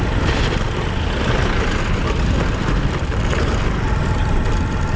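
125cc motorcycle engine running steadily as the bike rides along a dirt street, heard from the rider's seat with a strong low wind rumble on the microphone.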